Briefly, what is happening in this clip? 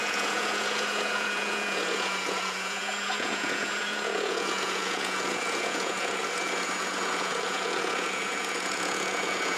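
Electric hand mixer running steadily, its beaters whipping a thick ice cream batter in a plastic basin until the batter has risen.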